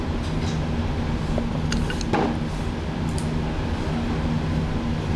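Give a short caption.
Ramen shop ambience: a steady low hum with indistinct background voices and a few short clinks of bowls and utensils.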